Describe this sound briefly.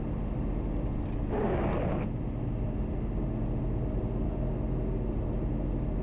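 MAN LE280B 4x4 truck's diesel engine running steadily while driving.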